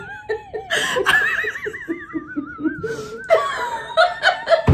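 Two women laughing together: long, wavering, warbling laughs with breathy stretches between them. A sharp thump near the end.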